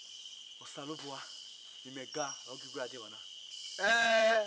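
Crickets chirping steadily in a night-time scene, with a few quiet spoken words in the middle. About four seconds in, a man gives a short, loud exclamation.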